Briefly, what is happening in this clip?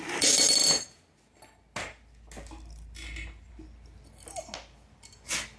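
A string of short metal clinks and clatters.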